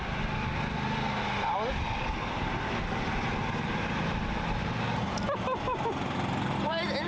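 A small engine running steadily at idle, a low, even hum under brief voices.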